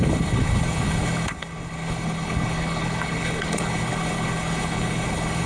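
Wind buffeting the microphone, cut off by a sharp click about one and a half seconds in; then a Suzuki Grand Vitara's engine idling with a low, steady hum as the SUV crawls down a steep rocky slope with one rear wheel off the ground.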